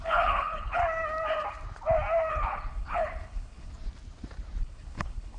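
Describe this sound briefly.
A pack of hunting hounds giving tongue on a rabbit's scent.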